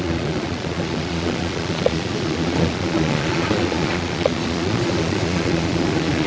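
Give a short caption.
Steady rushing wind noise on the microphone, with a few faint clicks through it.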